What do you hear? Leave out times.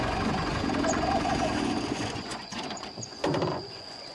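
Forest ambience: a steady high insect drone under a loud, even rushing noise.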